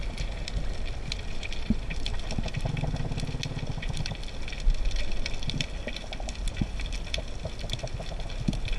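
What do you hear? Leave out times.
Underwater ambience picked up by a diver's camera.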